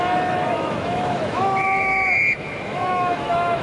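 Referee's whistle blown once in a steady blast of just under a second, about two seconds in, to award a penalty at a scrum. It sounds over crowd noise with held shouts.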